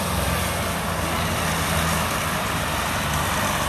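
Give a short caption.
Rice combine harvester's engine running steadily as it works through the paddy.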